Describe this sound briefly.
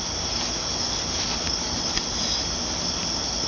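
Steady high-pitched insect chorus.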